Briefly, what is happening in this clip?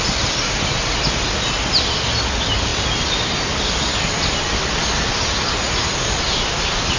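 Steady outdoor park ambience: a constant wash of noise with a low rumble underneath, and a few short, faint bird chirps now and then.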